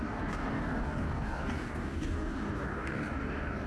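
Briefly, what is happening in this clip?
A car passing on the street.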